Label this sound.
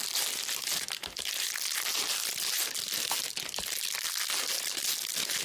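card pack wrapper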